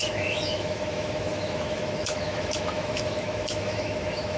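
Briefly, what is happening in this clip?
Close-miked eating sounds of a mouthful of rice and prawn curry eaten by hand: irregular wet mouth clicks and smacks while chewing.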